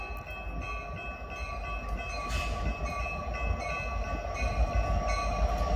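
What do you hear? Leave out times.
Diesel locomotive of an approaching Kansas City Southern grain train, its engine and wheels rumbling low.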